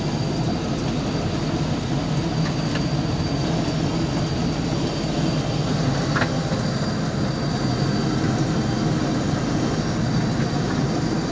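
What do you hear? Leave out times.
John Deere 1550 WTS combine harvester running steadily under load while cutting and threshing barley, heard from inside the cab: a dense engine and machinery drone, with the threshing drum turning at about 800 rpm.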